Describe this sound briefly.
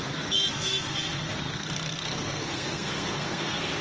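Steady road traffic from a busy city road: engines and tyres of passing cars and motorbikes.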